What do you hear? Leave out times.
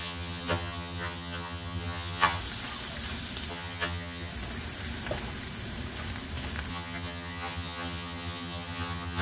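Scrambled eggs and chopped vegetables sizzling steadily in a nonstick frying pan while a plastic slotted spatula stirs and scrapes through them. Scattered sharp taps of the spatula against the pan break in.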